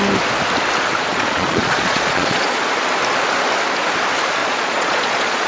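A fast river rushing through a rocky gorge, a steady wash of moving water.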